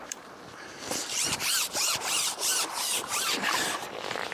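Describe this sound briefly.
A landing net with a barbel in it being drawn in hand over hand.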